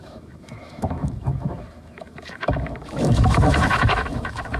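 Water sloshing and splashing around a kayak: faint at first with scattered small clicks, then loud splashing from about three seconds in.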